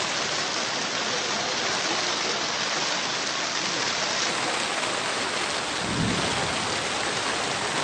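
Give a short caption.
Heavy rain pouring down in a steady, dense hiss.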